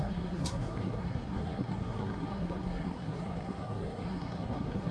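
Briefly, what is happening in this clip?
Boat motor running steadily at low speed, a constant low rumble.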